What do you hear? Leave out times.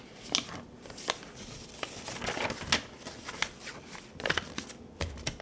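A sheet of paper being folded by hand on a wooden table: irregular rustling, sliding and sharp creasing sounds.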